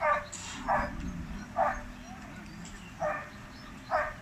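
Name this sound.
animal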